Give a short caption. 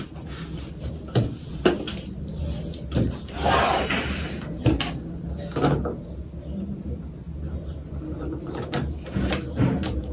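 Desk handling sounds as a book and notebook are shifted and opened and a pen is picked up: rustling paper, with light knocks and taps on the wooden tabletop.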